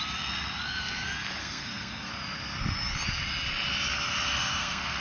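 Electric motors and drivetrains of two small RC buggies whining, the pitch rising and falling as they speed up and slow through the turns. A brief thump about two and a half seconds in.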